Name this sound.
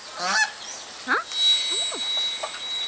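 children screaming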